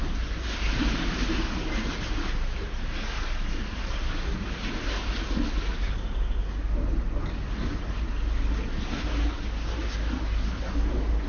Rovinj, Croatia - birds
narrow staircase to the sea, an old man passing by, black birds flying over roofs, waves ...
29 December 2012